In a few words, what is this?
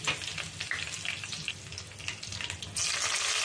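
frying food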